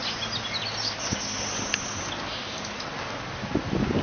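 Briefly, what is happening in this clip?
Birds chirping, with short high calls and a few held high notes, over a steady low hum.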